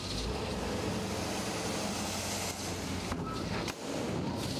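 Dump truck engine running steadily while gravel slides out of the tipped bed, a continuous hiss of pouring stones over a low engine hum.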